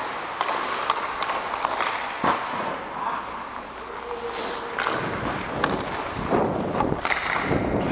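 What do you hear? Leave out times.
Hockey skate blades scraping and carving on rink ice, with a few sharp knocks scattered through.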